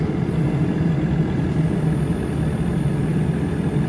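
Diesel engine of a compact Merlo telehandler idling steadily.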